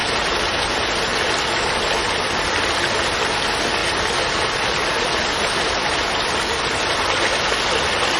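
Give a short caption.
Waterfall: a steady, even rush of falling water that never changes.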